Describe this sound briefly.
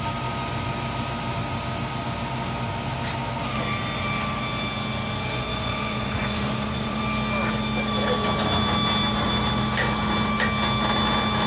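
A vehicle engine running steadily, its pitch shifting a couple of times.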